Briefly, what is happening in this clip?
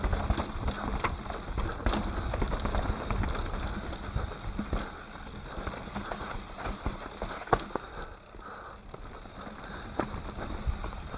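Enduro mountain bike descending a dirt forest singletrack: tyres rolling over packed dirt and leaves, with frequent rattles and clacks from the chain and frame over bumps. A low rumble of wind on the microphone rises and falls throughout.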